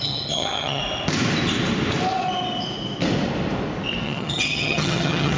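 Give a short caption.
Indoor volleyball rallies in a reverberant sports hall: the ball being struck, with repeated sharp hits, sneakers squeaking on the court floor and players calling out.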